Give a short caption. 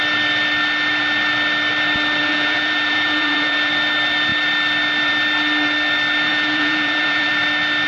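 W1325CR CNC router spindle running steadily with a high whine as its bit carves a wooden cylinder turning on the rotary axis, a lower hum wavering slightly underneath.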